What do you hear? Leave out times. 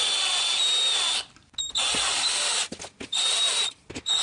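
Cordless drill-driver driving screws through a metal hinge mounting plate into a fibreboard wardrobe door.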